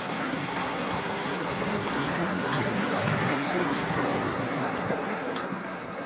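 Street traffic noise of cars driving past, growing louder in the middle and fading toward the end.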